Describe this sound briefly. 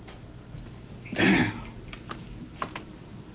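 Scattered knocks and thuds of objects being handled and set down in a kitchen, about a dozen short hits at uneven intervals, over a steady low hum.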